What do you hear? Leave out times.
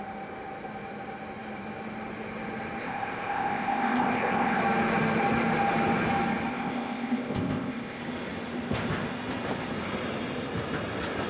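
Electric train passing through the station.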